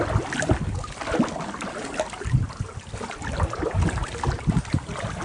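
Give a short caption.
Kayak paddles dipping into and splashing through calm river water in irregular strokes, with drips and occasional sharp clicks.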